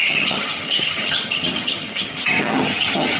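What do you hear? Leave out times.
Battered pakoras deep-frying in hot oil in a kadai, a steady crackling sizzle.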